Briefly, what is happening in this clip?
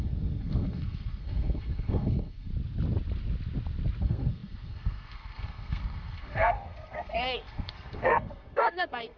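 Water splashing and sticks and mud being pulled and knocked about as a beaver dam is torn apart by hand, over a heavy low rumble, with many short irregular knocks and splashes.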